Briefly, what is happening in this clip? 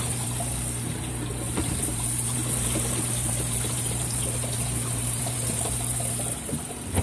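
Consul 16 kg top-load washing machine agitating a load of jeans in water: a steady motor hum under water churning and splashing.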